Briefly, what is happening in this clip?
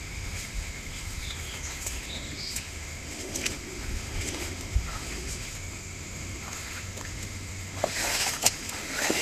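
Muddy floodwater rushing down a channel after heavy rain: a steady rushing noise.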